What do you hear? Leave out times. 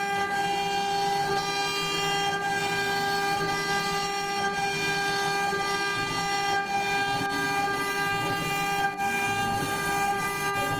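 CNC-1325 router spindle running with a steady, high-pitched multi-tone whine as its cutter mills a wooden board at a 6000 mm/min feed, with cutting noise underneath.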